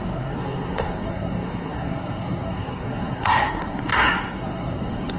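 Hard plastic slime tubs being put down in a metal tray: a light click, then two sharp knocks less than a second apart, over a steady low hum.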